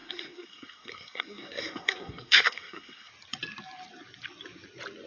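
People eating noodle soup: slurping noodles and broth, with metal spoons clicking and scraping against ceramic bowls, and one loud sharp sound about two and a half seconds in.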